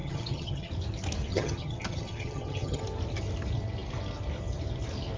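Bonsai scissors snipping shoots on a Chinese elm: several faint, sharp clicks spaced irregularly over a low, steady background hum.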